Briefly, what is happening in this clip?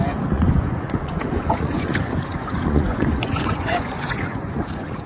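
Kayak paddle strokes splashing and dripping in lake water, with wind buffeting the microphone.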